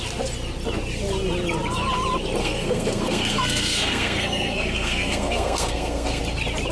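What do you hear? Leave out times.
A flock of hens, mostly Rhode Island Reds, clucking and calling over one another in short calls that bend up and down in pitch, with a few louder calls standing out.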